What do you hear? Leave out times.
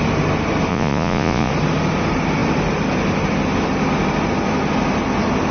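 Loud, steady drone of a tug's engine room with its diesel machinery running: a deep engine hum under a constant hiss of air and machinery noise.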